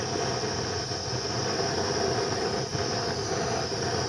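Gas-canister blowtorch burning with a steady hiss, its flame played into the crankshaft's spigot bearing bore to warm it before a new spigot bush is fitted.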